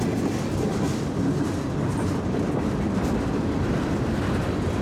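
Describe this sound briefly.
A mixed freight train's cars rolling past close by: a steady rumble of steel wheels on the rails, with scattered clicks from the wheels and couplings.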